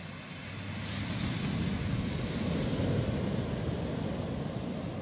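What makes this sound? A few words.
ocean waves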